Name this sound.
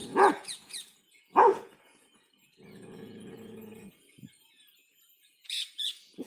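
dog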